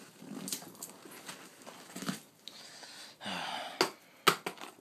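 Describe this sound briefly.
Clear packing tape on a cardboard box being slit and torn off by hand.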